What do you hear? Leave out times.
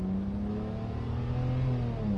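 BMW N54 3.0-litre twin-turbo straight-six pulling hard at about 75–80% throttle, heard from inside the cabin.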